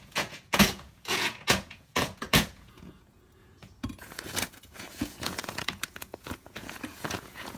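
Vinyl soffit panel being pulled down, giving a run of sharp cracks and snaps over the first three seconds as it bends and pulls out of its track. After that comes a softer crinkling rustle of the paper facing on fibreglass insulation as a hand pushes in among it.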